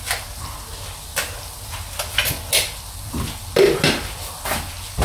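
Scattered sharp clicks and knocks of a spoon and a jar being handled at the stove, about ten taps in a few seconds, the loudest about two-thirds of the way through.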